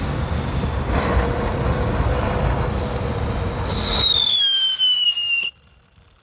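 Big Red Tractor ground-novelty firework fizzing as it burns and moves, then a loud whistle, falling slightly in pitch, for about a second and a half, cutting off suddenly a little past halfway as the firework burns out.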